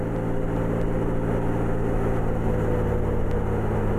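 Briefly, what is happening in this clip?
Cabin noise of a 1946 North American Navion in flight: its piston engine and propeller drone steadily at reduced power on the landing approach.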